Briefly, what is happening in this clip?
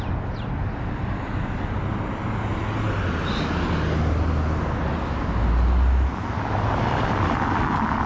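Road traffic on a wide multi-lane city road.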